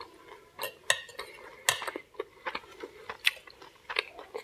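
Metal fork clinking and scraping against a plate as food is picked up: a series of short, sharp clicks, the loudest about two seconds in.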